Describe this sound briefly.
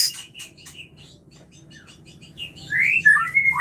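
White-rumped shama (murai batu) in breeding condition, singing.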